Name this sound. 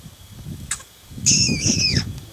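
bird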